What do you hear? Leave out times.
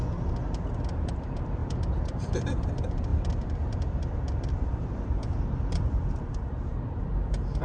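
Car cabin noise while driving: a steady low rumble from the engine and tyres on the road, with a few faint clicks.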